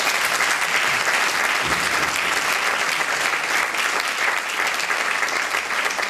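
Audience applauding in a theatre hall, breaking out all at once and holding steady, thinning out near the end.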